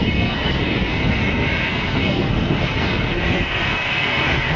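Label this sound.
jet engine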